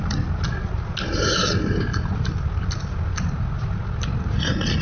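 Close-miked chewing and wet mouth smacks of a man eating rice and chicken curry by hand, with small clicks scattered throughout. A louder smack comes about one and a half seconds in and another near the end, over a steady low rumble.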